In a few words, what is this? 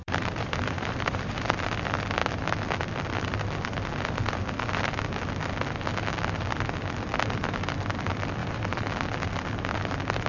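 rain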